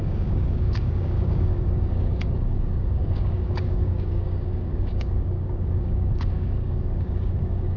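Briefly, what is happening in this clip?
Fishing boat's engine running steadily with wind buffeting the microphone. A handful of sharp ticks come at irregular intervals through it.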